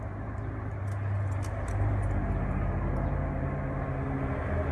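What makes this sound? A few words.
vehicle engine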